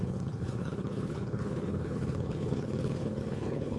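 Motorcycle engines running steadily at a slow cruising pace: a Yamaha XJ6's 600 cc inline-four under the rider, with a cruiser motorcycle close ahead.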